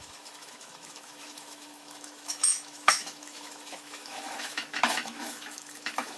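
A cooking utensil knocking and scraping against a pan of chicken curry as it is stirred over the heat: two sharp knocks about two and a half seconds in, then a run of lighter clicks and scrapes, over the faint sound of the curry cooking.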